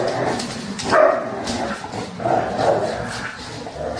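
Dogs playing tug-of-war over a rope toy, giving several short barks; the loudest come at the very start and about a second in.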